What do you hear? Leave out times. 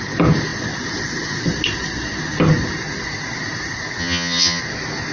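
Mustard seeds popping in hot oil during tempering (tadka): a few scattered sharp pops.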